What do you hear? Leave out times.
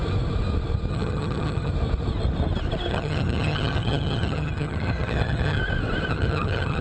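Traxxas Summit RC truck's electric motor and geartrain whining, the pitch rising and falling with the throttle, over a heavy rumble from the drivetrain and tyres churning through sand.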